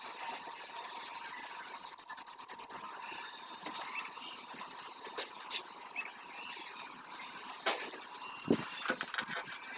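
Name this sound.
animal chirping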